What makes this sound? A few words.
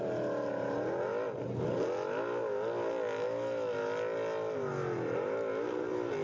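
race car engine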